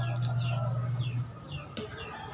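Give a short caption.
A rooster crowing.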